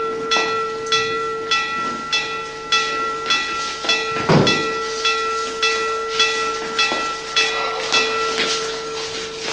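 A handbell rung steadily at a little under two strokes a second, its ringing tone held between strokes: the wake-up bell for a dormitory. A dull thump about halfway through.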